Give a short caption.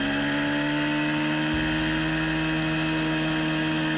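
Motorcycle engine running at a steady cruise, heard from the rider's own bike with wind rushing over the camera microphone.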